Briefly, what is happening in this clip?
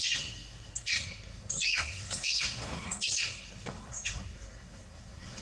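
A macaque screaming.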